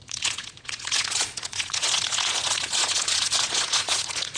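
Clear plastic bag of jelly beans crinkling as it is handled, a dense run of rapid crackles.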